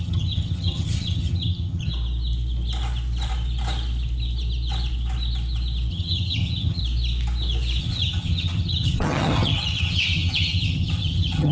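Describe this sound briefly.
A brood of baby chicks peeping steadily and faintly, over a low steady hum. A few knocks sound through it.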